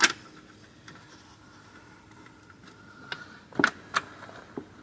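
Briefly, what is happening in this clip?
Scattered small clicks, taps and light rattles of hands handling a plastic engine cover and small fasteners, in irregular clusters with quiet gaps between.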